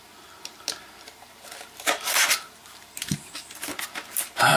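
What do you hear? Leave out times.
Plastic shrink-wrap crinkling and tearing as a sealed box of hockey cards is unwrapped and opened by hand, with scattered cardboard clicks and rustles.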